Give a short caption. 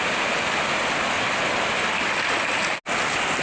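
Steady rush of flowing stream water.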